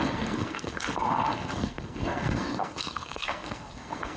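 A person chewing sea bream eaten by hand, close to the microphone, with irregular mouth clicks and smacks.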